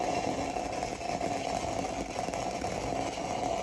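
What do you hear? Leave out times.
Stick-welding arc of a 3/32-inch 6010 electrode at about 70 amps, running a root pass in the open root of a bevelled steel pipe joint. It is a continuous, even crackle with a steady mid-pitched tone running through it.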